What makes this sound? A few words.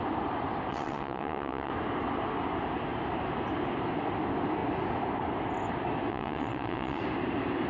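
jet engine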